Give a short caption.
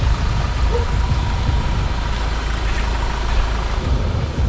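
Pickup truck engine idling with a steady low rumble.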